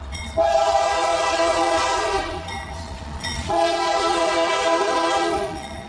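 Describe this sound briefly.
Freight diesel locomotive's multi-chime air horn blowing a grade-crossing signal as it passes.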